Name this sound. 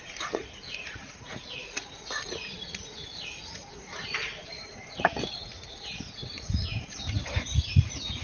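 bird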